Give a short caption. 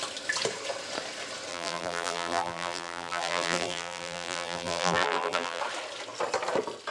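Kitchen tap water running into a stainless steel bowl in a sink, with irregular splashing as a lump of freshly churned butter is kneaded and rinsed under the stream to wash out the buttermilk.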